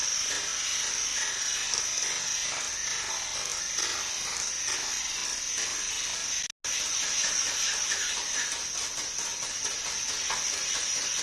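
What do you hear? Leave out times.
Dynamixel XM430-W210 servos of a walking quadruped robot giving off a steady high-pitched whine, with faint irregular taps underneath, which may be its feet on the tile floor.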